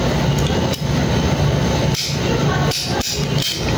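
Ratchet crimping tool clicking four times in the second half as its jaws close on a wire terminal connector, over a steady loud droning hum.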